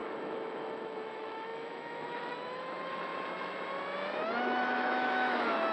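XK A1200 RC glider's electric motor and propeller whining over a steady hiss of airflow, heard from the onboard camera. The pitch climbs slowly, then jumps higher a little under four and a half seconds in as the throttle opens, and eases down slightly near the end.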